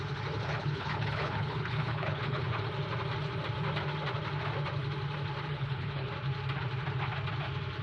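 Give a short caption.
Vehicle engine running steadily under way, with a constant low drone and road and tyre noise, heard from inside the cab.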